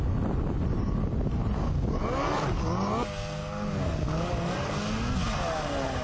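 Snowmobile engine revving hard as the sled approaches and launches off a jump. Its pitch rises and falls over and over from about two seconds in, over a steady low wind rumble on the microphone.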